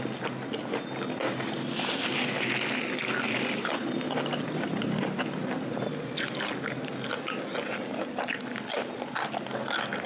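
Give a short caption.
Close-miked eating sounds: wet chewing and crunching of a mouthful of spicy lime salad with raw shrimp, with frequent sharp mouth clicks.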